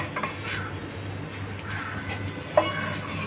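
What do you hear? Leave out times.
Wooden spatula scraping and knocking on a nonstick tawa as set dosas are lifted off.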